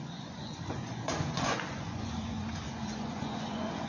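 Handling noise while working inside an open desktop computer case: one sharp click about a second in, then two or three softer clicks, over a faint steady hum.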